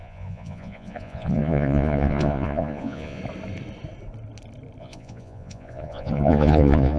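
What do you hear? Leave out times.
Underwater scuba breathing.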